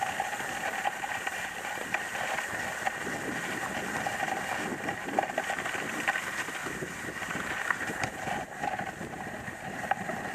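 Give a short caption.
Dog sled running over a snowy trail behind its dog team: a steady scraping rush of the runners on snow.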